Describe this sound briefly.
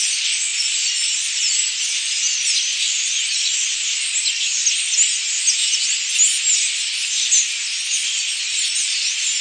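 Steady, dense high-pitched chirring of an insect chorus, made of countless rapid chirps with no low sound beneath it.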